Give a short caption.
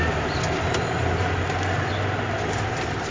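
Swivel office chair being spun round, with faint rustling of its plastic wrapping and a few light clicks over a steady low hum.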